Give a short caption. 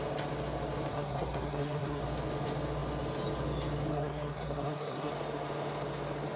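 Steady drone of a fishing vessel's diesel engines and deck machinery: a constant hum with a slow throb underneath.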